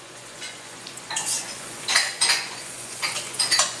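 Braised greens sizzling gently in olive oil in an enameled cast-iron pot, with several sharp clinks and scrapes of utensils against the pot as they are stirred and tossed.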